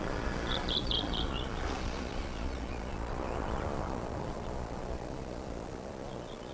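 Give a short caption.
Outdoor ambience: a steady low noise bed fading slowly.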